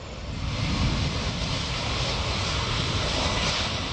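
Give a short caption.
Twin-engine jet airliners taking off and passing.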